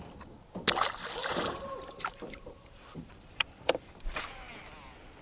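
Sounds of a plastic fishing kayak on calm water: soft water splashes with a few sharp clicks and knocks of gear against the hull.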